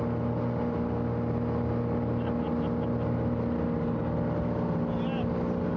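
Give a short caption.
Motorboat engine running steadily at towing speed over the rush of its wake.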